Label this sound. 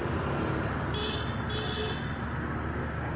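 road traffic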